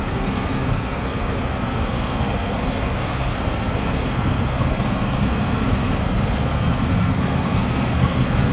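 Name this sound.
road traffic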